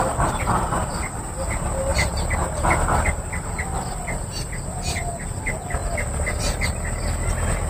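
Jungle bush quail calling: a run of short, evenly spaced notes, about two to three a second, starting about one and a half seconds in.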